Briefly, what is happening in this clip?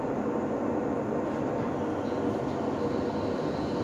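VGF Pt-type tram heard from inside the passenger car.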